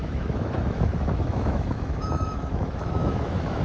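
Steady low rumble of a moving vehicle and wind, with a vehicle reversing alarm beeping on and off from about two seconds in.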